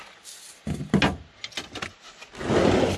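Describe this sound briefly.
Gear being handled on a pickup tailgate and in a wooden storage box: an irregular run of knocks and thuds, with a couple of longer rustling bursts.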